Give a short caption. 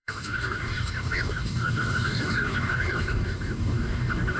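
A flock of Canada geese calling.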